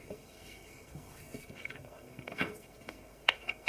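Hands rubbing body lotion together, a faint soft, moist squishing, with a few sharp clicks in the last second or so as the plastic lotion tube is handled.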